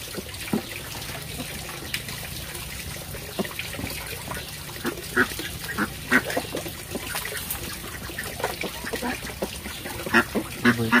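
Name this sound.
rooster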